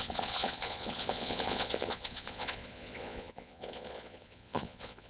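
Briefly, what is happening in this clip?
Potting compost being handled and pressed around a chilli seedling in a small plastic pot.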